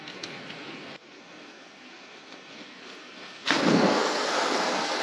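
A person jumping feet-first from a tree into a river: a loud splash about two-thirds of the way in, the water churning and slowly settling after it.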